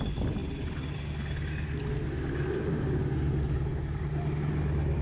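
An off-road vehicle engine running steadily with a low, even hum, with water noise close to the microphone.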